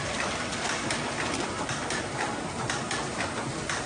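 Automatic capping machine and conveyor of a paint bottling line running: a steady machine noise with sharp, irregular clicks and clacks, about two or three a second, as bottles and caps move through.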